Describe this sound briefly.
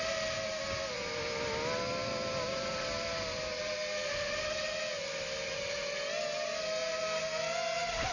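Radio-controlled model airplane's motor and propeller running with a high-pitched buzz, wavering in pitch with throttle changes early on.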